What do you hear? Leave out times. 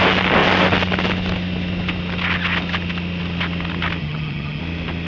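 Motorcycle engine running steadily at cruising speed while riding.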